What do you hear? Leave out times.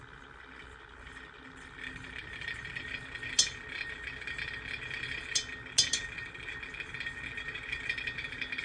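Water swirling in a glass, driven by a magnetic stirrer's spinning egg-shaped stir bar. There is a steady high whir with scattered sharp ticks and splashes, and it grows louder as the vortex deepens.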